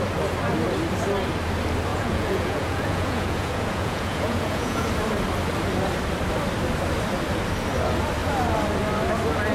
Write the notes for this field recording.
River flow, people discussing in groups, people passing by.